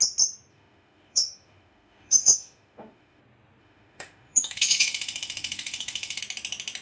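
Lovebird giving a series of sharp, short chirps. About four and a half seconds in it breaks into a long, rapid chattering trill, the "ngekek" call prized in fighter lovebirds.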